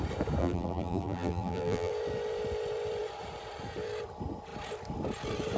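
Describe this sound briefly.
Remote-control dump truck's electric drive motor and gearbox running steadily with a thin whine as the loaded truck drives along, over a low rumble of its wheels.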